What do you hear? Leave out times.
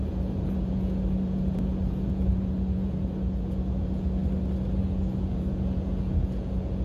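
Cabin noise of an Embraer 195 jet taxiing: the steady hum of its GE CF34 turbofan engines over a low rumble from the wheels rolling on the taxiway.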